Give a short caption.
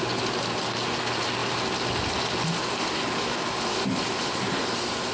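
Adobo-cut pork belly steadily sizzling and crackling in a frying pan as chopsticks turn the pieces. The braising water has cooked off and the pork is frying in its own rendered fat, starting to caramelize.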